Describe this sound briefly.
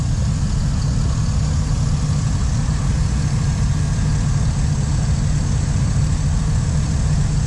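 2004 GMC Savana 3500's 6.0-litre V8 engine idling steadily and smoothly, heard from the open engine bay.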